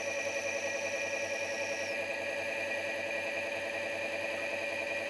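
Solectria AC motor spinning under light throttle from its drive: a steady electric whine made of several held tones while its quadrature encoder board is nudged into alignment by ear. A rhythmic pulsing in the sound evens out into a smoother whine about one and a half seconds in, and a high tone drops out shortly after, as the encoder nears the position where the motor sounds best.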